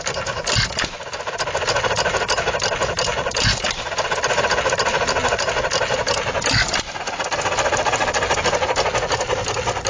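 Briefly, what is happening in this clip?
1.5 hp Ideal air-cooled hit-and-miss engine running after a cold start.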